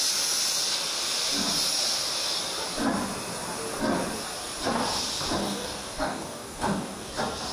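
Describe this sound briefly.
Steam locomotive hissing steam.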